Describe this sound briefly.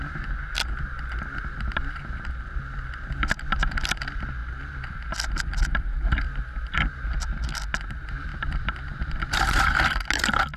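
Snowmobile engine running steadily as the sled moves through snow.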